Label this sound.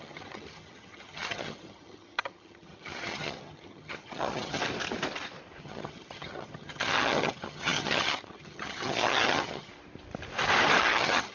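skis on snow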